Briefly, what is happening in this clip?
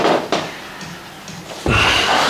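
A man's heavy, effortful breathing during a heavy dumbbell pullover set.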